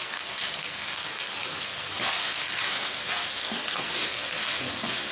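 Julienned cabbage, carrot and chicken sizzling in a hot oiled wok as they are sautéed and tossed with a spatula: a steady frying hiss that grows louder about one and a half seconds in.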